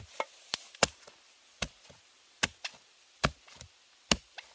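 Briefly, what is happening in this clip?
A blade chopping with sharp, separate strokes.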